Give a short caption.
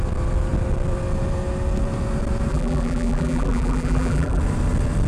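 Superbike on its stock exhaust cruising.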